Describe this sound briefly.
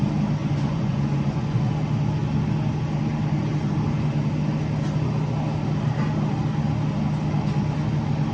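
Steady low mechanical hum.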